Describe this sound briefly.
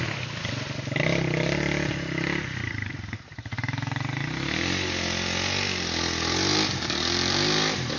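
Yamaha Timberwolf 250 ATV's single-cylinder four-stroke engine running and revving as it is ridden along a dirt trail.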